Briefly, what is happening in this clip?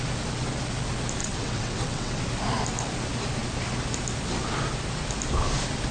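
A few faint, scattered clicks of a computer mouse and keyboard over near-silent room tone.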